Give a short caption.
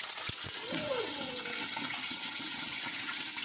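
Boneless milkfish (bangus) fillets sizzling loudly and steadily in hot cooking oil in a metal wok.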